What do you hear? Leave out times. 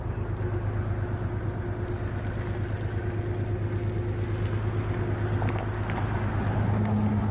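Metro-North GE P32AC-DM diesel locomotive hauling a passenger train, its engine running with a steady low hum.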